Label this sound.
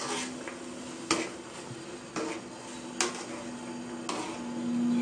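skimmer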